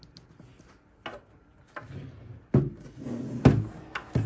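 A handful of knocks and thumps as a metal display housing is handled and turned around on a wooden tabletop, the loudest about three-quarters of the way in.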